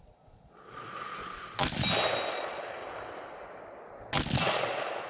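Two rifle shots about two and a half seconds apart, each followed by a metallic ringing clang, typical of a bullet striking a steel target plate, and a rolling echo.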